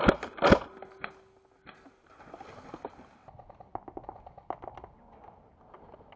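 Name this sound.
bang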